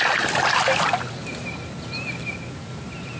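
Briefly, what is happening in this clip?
A hooked tarpon thrashing at the water's surface, sending up a few sudden splashes.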